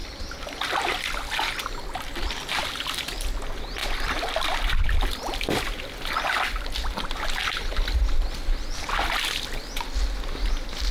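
Irregular splashing and sloshing of shallow muddy water as people wade through a drained pond, with a low rumble underneath that peaks about four and a half seconds in.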